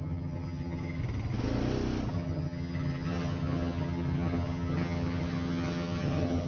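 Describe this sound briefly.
ATV engine running steadily at riding speed on a dirt trail, heard close up from the machine itself, with small rises and falls in engine speed.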